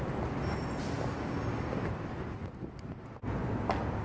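Steady low ambient rumble, like distant traffic, with a brief break about three and a half seconds in. Right at the end comes a single sharp click of a stiletto heel on concrete.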